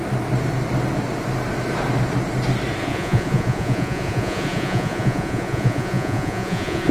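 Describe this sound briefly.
DMG DMU60 monoBlock five-axis CNC machining centre milling a metal block.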